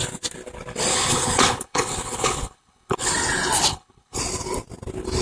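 Sneakers landing on concrete steps in two-footed stair hops: a few sharp knocks, the loudest about one and a half seconds in, over a steady outdoor hiss. The sound cuts out completely twice for a fraction of a second.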